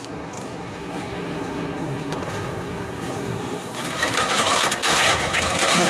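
Air-fed paint spray gun hissing in uneven bursts, starting about four seconds in, over a steady low hum.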